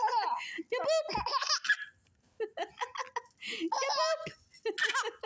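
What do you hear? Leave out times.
A baby laughing in repeated bursts of giggles and belly laughs.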